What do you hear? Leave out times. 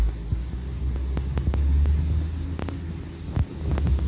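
Deep rumble of a Heil 7000 rear-loader garbage truck working, swelling and fading in several surges, with scattered sharp clicks.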